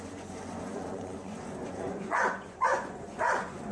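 A dog barking four times in quick succession, about half a second apart, in the second half.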